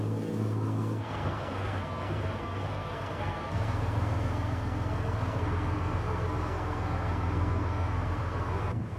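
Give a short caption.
Fishing boat's engine running steadily under way, a deep even hum, with water rushing along the hull.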